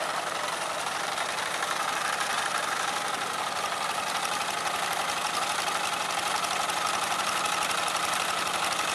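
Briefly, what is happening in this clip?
Old Kubota single-cylinder diesel engine on a walk-behind hand tractor running steadily under load, pulling a leveling rig through flooded rice-paddy mud, with a knocking diesel beat.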